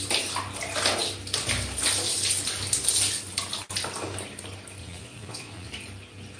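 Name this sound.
splashing water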